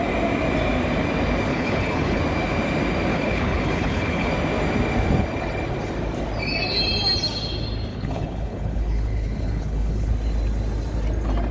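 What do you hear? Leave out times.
Moscow metro 81-760/761 Oka train pulling into a station and braking.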